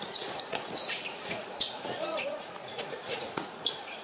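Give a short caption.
A basketball bouncing on an outdoor hard court during play, with irregular sharp knocks from the ball and players' movement, and voices shouting in between.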